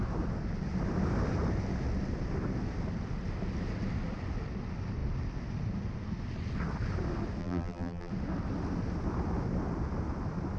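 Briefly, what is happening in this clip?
Wind noise from the airflow over a hang glider in gliding flight buffeting the wing-mounted camera's microphone: a loud, steady low rush that swells and eases irregularly.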